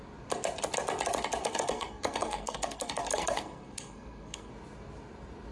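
Typing on an 8BitDo Retro Mechanical Keyboard with clicky Kailh Box White switches: a quick run of sharp key clicks for about three seconds, with a short break partway through, then two single key presses.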